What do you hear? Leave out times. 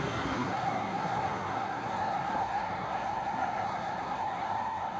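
TriMet MAX light-rail car running in a tunnel, heard from inside the car: a steady rumble of wheels on rail.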